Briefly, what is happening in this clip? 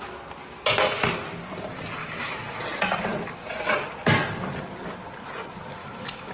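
Metal cooking utensils clanking: four sharp knocks with a brief ringing tail.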